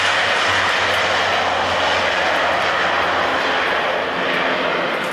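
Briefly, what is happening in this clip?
Bombardier Dash 8 Q400's twin Pratt & Whitney PW150A turboprops and six-bladed propellers at takeoff power: a loud, steady propeller drone with a low hum as the airliner rolls down the runway, lifts off and climbs away.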